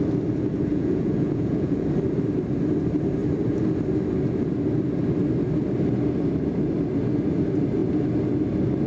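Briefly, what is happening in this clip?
Jet airliner cabin noise: the engines and rushing air heard from inside the passenger cabin as a steady low drone with a faint hum, during the climb after takeoff.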